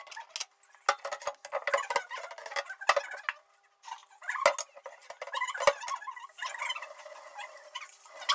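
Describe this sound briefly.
Dishes and cutlery clattering and clinking in a kitchen sink during hurried hand-washing, with short squeaks and two stretches of the tap running. The sound is thin, with no low end.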